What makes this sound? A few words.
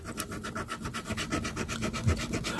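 scratch card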